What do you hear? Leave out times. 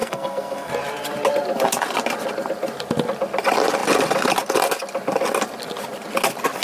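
A box cutter slicing the packing tape on a cardboard box and the cardboard flaps being pried open: an irregular run of scrapes, rips and sharp clicks.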